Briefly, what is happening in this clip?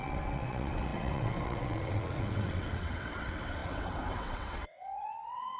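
Fire engine's two-tone siren alternating between two pitches over a heavy low rumble.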